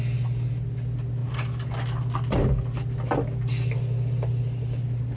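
Steady low hum of a quiet room. About two seconds in comes a short knock, the loudest sound, and a softer one follows about a second later.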